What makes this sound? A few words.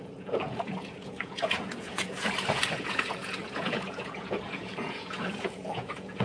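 water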